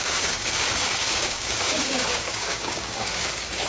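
A plastic bag rustling and crinkling steadily as it is opened and rummaged through.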